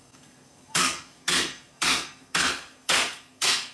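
Small sledgehammer striking a chisel to knock old ceramic tile off a kitchen countertop: six sharp blows about half a second apart, starting about a second in, each with a brief ring.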